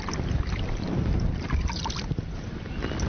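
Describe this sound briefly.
Wind rumbling on the microphone, with scattered rustles and light clicks of hands working chopped green leaves in plastic buckets.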